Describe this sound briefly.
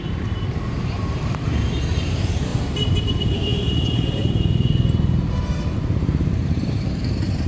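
Street traffic: a steady low rumble of passing vehicles with several short horn toots.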